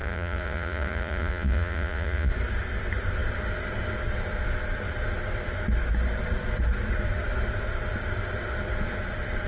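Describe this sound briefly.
Caterpillar 140M Series 2 motor grader's diesel engine running steadily under load, heard inside the cab, with a few low thumps as the machine works.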